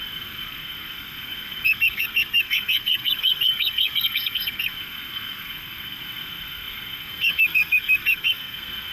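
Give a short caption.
Ospreys calling at the nest.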